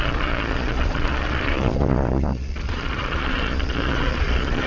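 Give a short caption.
Wind rushing over a helmet-mounted action camera and mountain-bike tyres rumbling over a dirt trail during a fast descent. The noise drops out briefly several times.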